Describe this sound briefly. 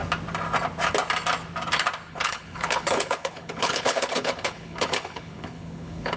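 Carriage bolt and spacer block clicking and rattling against the inside of a steel frame rail as they are fed in on a fish wire.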